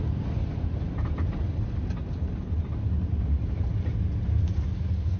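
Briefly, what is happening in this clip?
A moving vehicle: a steady low rumble of engine and road noise, with a few faint clicks.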